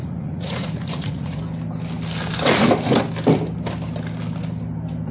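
Plastic bags of frozen food rustling and crinkling as they are handled and shifted inside a freezer, in several short bursts, the longest a little past halfway.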